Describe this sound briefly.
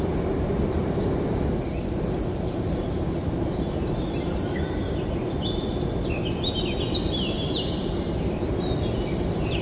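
Outdoor morning ambience: a steady low background rush.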